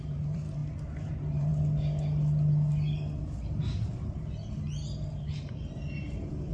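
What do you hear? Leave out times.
Outdoor garden ambience: a low, steady rumble with a hum.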